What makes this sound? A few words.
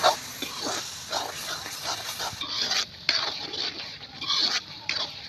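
stirring pan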